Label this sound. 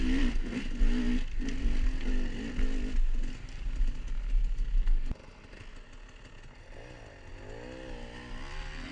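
dirt bike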